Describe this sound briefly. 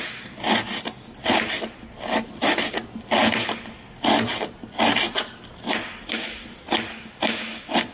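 Kitchen knife chopping red onion into small pieces on a cutting board.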